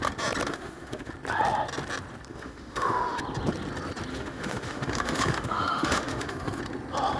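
Enduro mountain bike ridden fast down a rough forest singletrack: a continuous rush of tyre and air noise with irregular clatter and knocks as the bike hits roots and rocks. The sharpest knock comes just before three and a half seconds in.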